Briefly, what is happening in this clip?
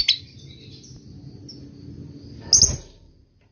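Lovebird singing its long 'ngekek' chatter.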